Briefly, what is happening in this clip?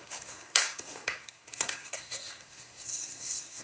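Red cardstock strips being folded and creased by hand along their score lines and burnished with a plastic bone folder: soft rubbing swishes broken by scattered sharp clicks and taps of paper and tool against the work surface.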